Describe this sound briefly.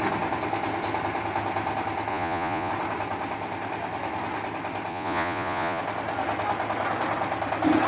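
Portable concrete mixer's stationary diesel engine running steadily with a fast, even clatter as it drives the drum.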